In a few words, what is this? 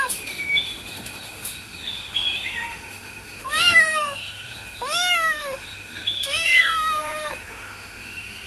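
kitten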